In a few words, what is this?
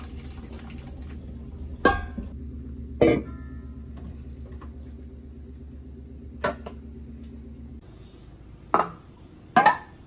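pouring water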